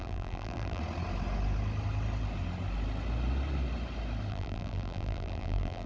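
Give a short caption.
Double-decker bus driving past and pulling away.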